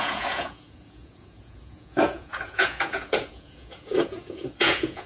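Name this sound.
plastic bucket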